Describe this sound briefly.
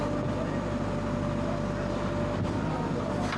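JCB 3DX backhoe loader's diesel engine running steadily under working load.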